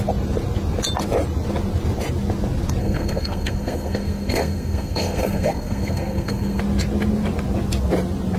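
Eating spicy braised fish: scattered small clicks of wooden chopsticks and mouth sounds as pieces are lifted and chewed, with one sharp click about half a second in. A steady low hum lies underneath.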